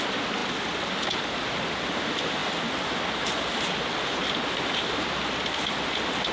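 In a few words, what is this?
stream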